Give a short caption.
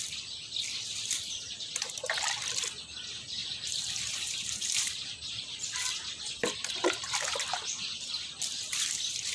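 Water poured from a small pot onto garden soil in repeated splashes and trickles, watering the planting bed.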